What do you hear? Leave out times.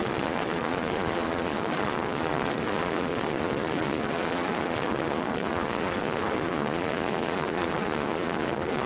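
Steady road and wind noise of a car travelling along a highway: an even rushing hiss with no distinct engine note.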